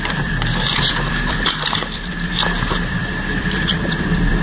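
Glossy catalogue pages being handled and turned by hand: a scattering of short paper crackles and taps over a faint steady high whine.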